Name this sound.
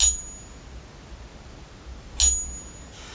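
coin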